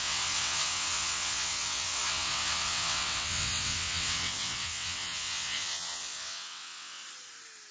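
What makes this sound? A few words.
angle grinder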